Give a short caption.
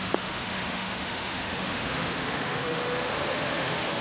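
Steady hiss of heavy rain and vehicles passing on a wet road.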